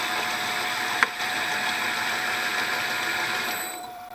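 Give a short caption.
Metal-working lathe running steadily with a boring tool taking light cuts in the bore of a plastic belt idler pulley.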